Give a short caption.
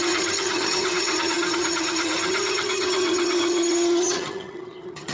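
A freight train of tank wagons creeps to a halt with its brakes applied, making a loud steady grinding with squealing tones from the brake shoes and wheels.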